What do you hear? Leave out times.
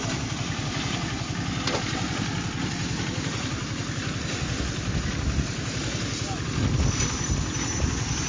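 Engine of a drum concrete mixer running steadily as a low drone, with a few sharp knocks.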